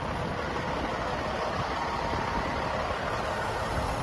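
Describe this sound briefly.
Caterpillar C-15 inline-six diesel in a Freightliner tractor, idling steadily.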